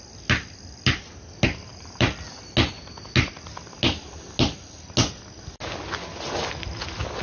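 Footsteps at a steady walking pace, a sharp slap about twice a second. A little before the end a steady background hiss comes up and the steps grow fainter.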